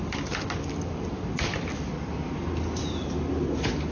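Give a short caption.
Spiny lobster shell cracking and clicking as a head section is broken apart by hand.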